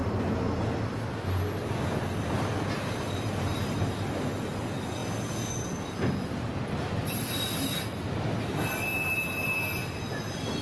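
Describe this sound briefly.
Freight train passing close.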